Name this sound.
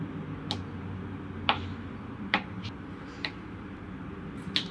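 kitchen knife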